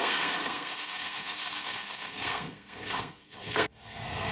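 A wet rug being scrubbed, sped up: a dense rasping hiss of quick strokes that cuts off abruptly after one sharp loud hit just before four seconds in. A low rumbling swell starts near the end.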